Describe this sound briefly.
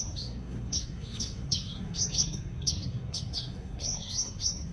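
Caged Javan bush lark (branjangan) of the Papuan 'aliena' type singing.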